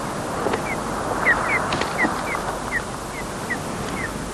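Sea eagles at the nest giving short, high, falling call notes, about two a second, over a faint background hiss.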